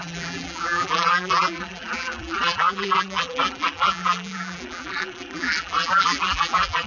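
Waterfowl honking: a long run of loud, short honks in quick succession, several birds at once, cut off abruptly near the end.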